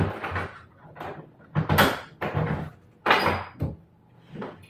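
A wooden hotel-room door being unlocked and opened: a series of separate rattles and clunks from the lock and handle.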